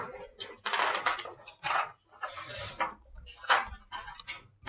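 Laminated plastic-coated cards and sheets being handled and shuffled, giving a series of short rustles.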